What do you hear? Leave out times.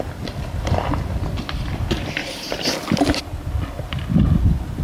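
Footsteps on rocky, gravelly desert ground, irregular and fairly quiet.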